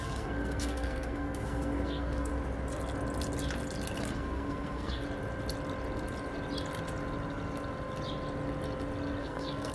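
Liquid seaweed fertilizer trickling and dripping from a plastic mug onto the potting soil of a jasmine, with scattered small drip ticks. A faint steady hum runs underneath.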